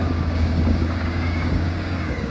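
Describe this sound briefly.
Heavy diesel engines of dump trucks and wheel loaders running and changing revs several times, with higher squeals and a few sharp knocks from the machines working.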